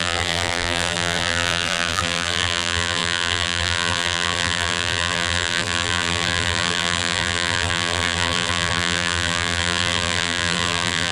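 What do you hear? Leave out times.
Steady rush of water from a pond fountain splashing, with a few faint clicks scattered through it.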